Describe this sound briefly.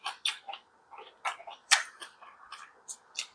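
Close-up chewing of grilled beef rib finger meat.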